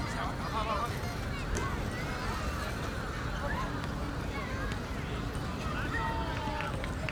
Erchong Floodway, New Taipei City - Holiday in the Park
Dog, kids, basketball, Aircraft flying through, Rode NT4+Zoom H4n
New Taipei City, Taiwan, 12 February 2012